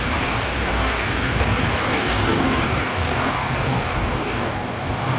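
Model train running on the layout's track: a steady rolling rumble of wheels on the rails and the locomotive's motor, thinning slightly as the train moves away.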